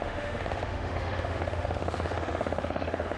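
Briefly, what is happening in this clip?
Aircraft flying.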